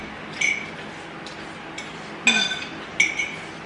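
Metal cutlery clinking against bowls while eating: about four short, sharp clinks, each with a brief ringing tone.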